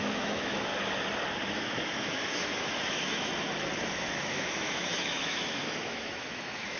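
Steady outdoor street ambience: an even rush of noise with no distinct events.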